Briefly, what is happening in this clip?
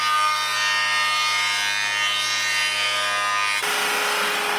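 A few scattered knocks and clatters from handling and clamping a glued-up board.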